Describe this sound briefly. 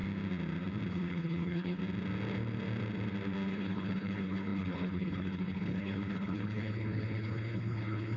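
Gaui quadcopter's electric motors and propellers droning, heard close from the camera on board. The pitch wavers up and down as the motor speeds change, with a few sharp dips.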